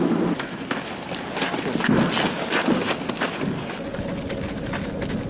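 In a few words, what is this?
machine gun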